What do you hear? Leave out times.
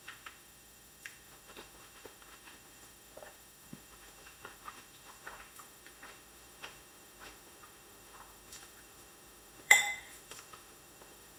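Close-miked chewing of a mouthful of mac and cheese, a run of small wet mouth clicks and smacks.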